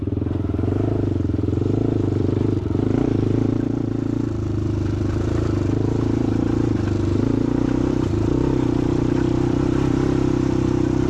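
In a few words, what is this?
ATV engine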